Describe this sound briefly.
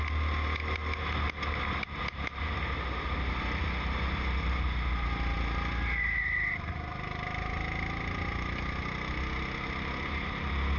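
Go-kart engine heard from an onboard camera, its pitch rising and falling as the kart accelerates and slows through the corners, under heavy wind rumble on the microphone.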